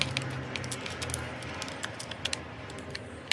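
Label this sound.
plastic parts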